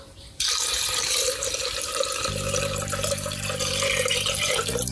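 Liquid poured in a stream from a plastic bowl into a clay pot, splashing. It starts suddenly about half a second in and stops near the end.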